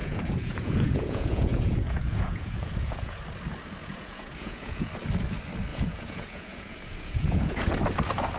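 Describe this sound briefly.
Mountain bike descending a rough dirt trail, its tyres rumbling and the bike rattling over roots and rocks, with wind buffeting the helmet camera's microphone.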